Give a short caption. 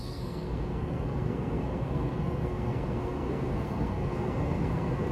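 TRA EMU3000 electric multiple unit arriving along an underground station platform: a steady rumble of wheels and traction motors that slowly grows louder as the train draws in.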